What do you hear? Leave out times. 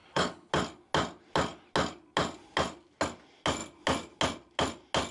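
A hammer striking the stuck shaft adapter in a TaylorMade SIM driver head. There are about thirty sharp blows in a steady rhythm that quickens slightly, each with a brief ring. The blows are meant to drive out the adapter, which is already bent and ruined.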